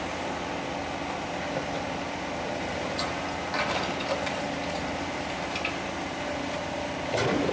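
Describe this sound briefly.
Cat 336 Next Generation excavator's six-cylinder diesel running under load with its hydraulics working, while its demolition attachment crunches and scrapes through a concrete wall.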